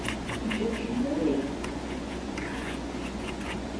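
Small plastic spoon stirring dough in a Popin' Cookin kit's plastic tray: a run of light scrapes and clicks as the spoon works against the tray.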